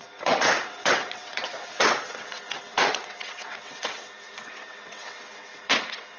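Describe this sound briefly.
Plastic trim clips on a Tesla Model 3's front frunk cover snapping loose as the cover is pulled off by hand: a string of sharp, irregularly spaced snaps and plastic knocks.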